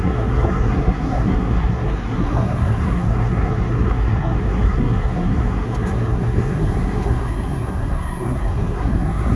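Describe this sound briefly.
Car driving on a narrow country road, heard from inside the cabin: a steady low rumble of engine and tyre noise.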